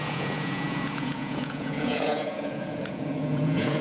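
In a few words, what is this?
car engine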